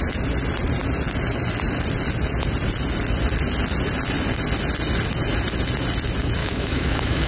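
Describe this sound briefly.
Shielded metal arc (stick) welding with an E7018 electrode, laying a fill pass in a horizontal groove joint: the arc gives off a steady, even crackling sizzle.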